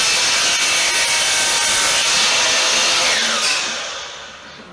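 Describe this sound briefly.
DeWalt sliding miter saw starting abruptly and running steadily while cutting wood.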